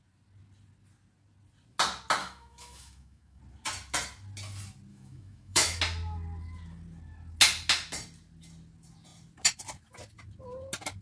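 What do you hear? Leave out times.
Cats meowing in short calls, some falling in pitch, while they wait to be fed. Sharp clicks and clatters run through it, and a low hum sits underneath.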